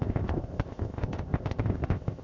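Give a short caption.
Heavy wind buffeting the microphone of a boat running at speed.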